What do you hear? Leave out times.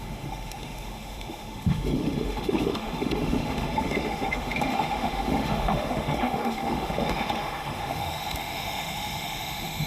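Scuba diver breathing underwater through a regulator, heard from close by.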